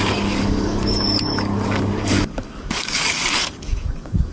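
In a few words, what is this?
boat motor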